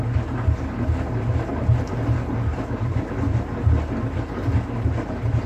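Bosch front-loading washing machine drum turning in an empty-drum cleaning wash, water and foam sloshing inside, with an uneven deep rumble rising and falling as the water drops in the drum.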